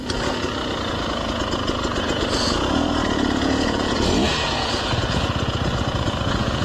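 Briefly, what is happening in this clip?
Enduro dirt bike engine heard up close while riding a trail, its note rising and falling with the throttle.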